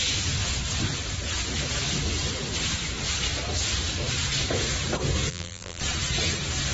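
A duster wiping chalk off a chalkboard: faint, repeated rubbing strokes.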